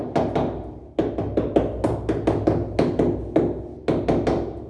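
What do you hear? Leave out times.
White rubber mallet tapping a large stone-look ceramic wall tile to bed it into the tile adhesive.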